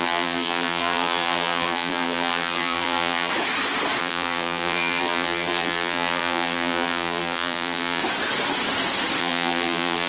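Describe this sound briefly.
Freight train of Falls-type self-discharging hopper wagons rolling past close by.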